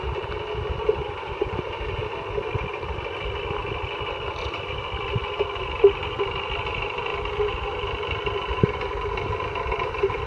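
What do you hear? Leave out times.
Steady drone of a boat engine carried through the water and heard underwater.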